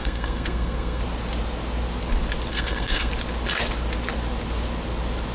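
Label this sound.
card pack wrapper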